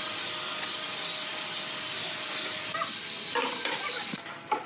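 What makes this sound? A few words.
wood boards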